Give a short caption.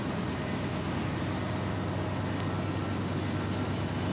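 CSX freight train's diesel locomotives approaching a grade crossing, engine and rail noise building as they near. The locomotive's air horn sounds a chord in the crossing pattern.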